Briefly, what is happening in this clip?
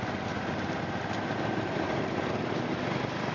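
Motorcycle engine running under way, its pitch shifting with the throttle, heard across short clips that end abruptly.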